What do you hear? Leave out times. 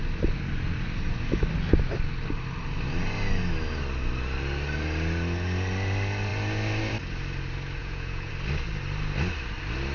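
Yamaha R6 600cc inline-four engine running at low road speed, its note dipping and rising several times as the throttle is closed and opened.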